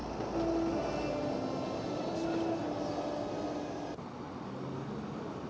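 Train running, a steady rumble with short held tones at shifting pitches; the sound changes abruptly about four seconds in.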